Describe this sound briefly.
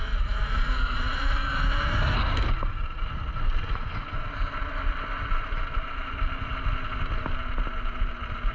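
Electric motor of a Talaria Sting electric dirt bike whining under way.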